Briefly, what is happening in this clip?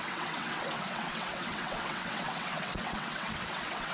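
Small stream running steadily: an even rush of flowing water.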